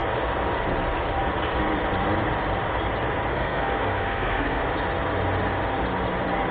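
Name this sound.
background noise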